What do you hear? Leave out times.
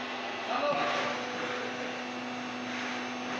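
Hydraulic carton baling press running, a steady hum from its pump motor as the hydraulic cylinder swings the top flap over the chamber.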